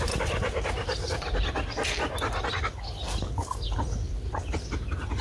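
Young German shepherd dog panting faintly.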